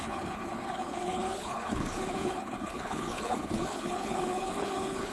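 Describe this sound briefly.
Sur Ron X electric dirt bike under way: its motor and drivetrain whine, the pitch wandering up and down, over a steady rushing noise of knobby tyres on the dirt trail and wind.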